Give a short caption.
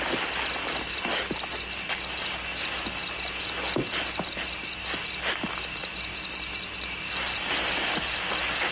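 Crickets chirping steadily as a night background, with scattered soft rustles and knocks as clothes are stuffed into a cloth carpet bag.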